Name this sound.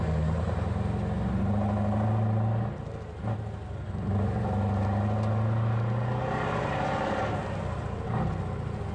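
truck engine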